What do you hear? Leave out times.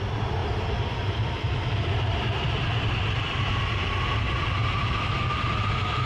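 A CAF-Thales AS-14 steel-wheeled metro train approaching and running into the station.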